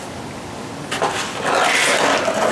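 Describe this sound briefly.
Wet paintbrush scrubbing and dabbing in a paint tray of liquid rigidizer, a run of short squishy strokes.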